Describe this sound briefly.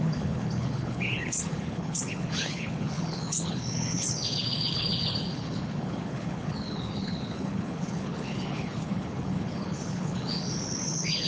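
Birdsong ambience.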